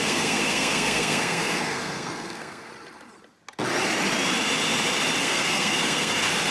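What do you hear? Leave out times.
Countertop blender with a large 72-oz pitcher pureeing a thick green pepper-and-herb seasoning paste (Haitian epis). The motor runs in four bursts, each ending in a falling wind-down before it starts again.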